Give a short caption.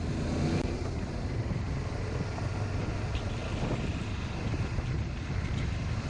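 Motorcycle riding along a gravel road, heard from an on-bike action camera: a steady engine hum under a dense rush of wind and road noise.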